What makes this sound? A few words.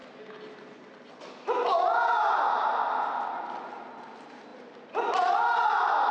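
kiai shout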